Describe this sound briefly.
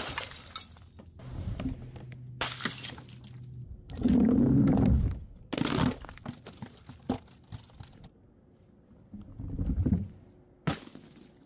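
A series of objects dropped onto pavement: water balloons bursting and splashing, and glass jars and bottles shattering.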